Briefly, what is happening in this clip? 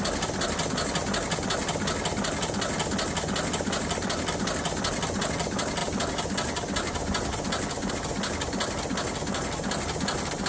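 Steam launch's small reciprocating steam engine running steadily, a fast, even mechanical clatter of pistons and valve gear.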